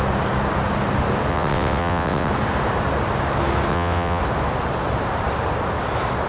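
Steady outdoor background noise, a low rumble and hiss, with faint short high chirps of small birds scattered through.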